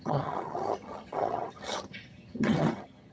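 Pit bull making several short pitched vocal sounds that fall in pitch, loudest about half a second in and again about two and a half seconds in, with quieter ones between.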